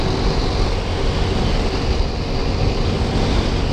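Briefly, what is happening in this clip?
TVS Apache RTR 200 4V's single-cylinder engine running steadily at highway cruising speed, mixed with heavy low wind rumble on the rider's camera microphone.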